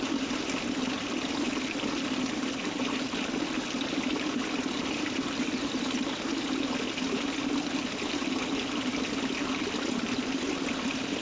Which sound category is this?
Soundscapes > Nature